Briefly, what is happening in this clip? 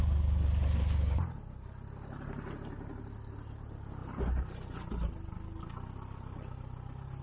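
Land Rover Series 2a 109's engine working under load as it crawls up a rutted, muddy track.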